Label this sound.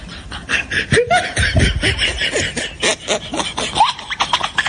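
laughter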